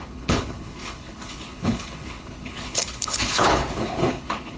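Handling noise as cubes of cold butter are tipped and dropped from a plastic container and paper wrapper into flour in a glass bowl: a handful of separate soft knocks and rustles, the loudest a thump about three and a half seconds in.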